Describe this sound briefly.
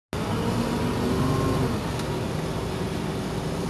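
Iveco Crossway bus diesel engine running.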